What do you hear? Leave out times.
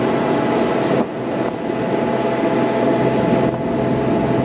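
Passenger shuttle boat's engines running steadily under way, a constant drone with a few steady hum tones over a dense rush of noise.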